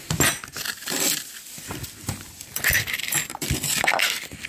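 Knife slicing through kinetic sand and tapping and scraping on a plastic cutting board, in an irregular run of clicks and scrapes.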